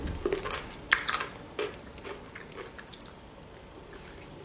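Close-miked chewing of a cucumber in the mouth: a few crisp crunches in the first three seconds, then softer chewing.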